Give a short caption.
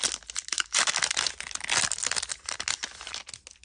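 Foil wrapper of a trading-card pack being torn open and crinkled by hand.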